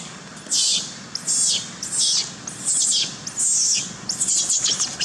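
Baby macaque screaming over and over: a run of loud, high, shrill squeals, each falling in pitch, one or two a second, some of them wavering.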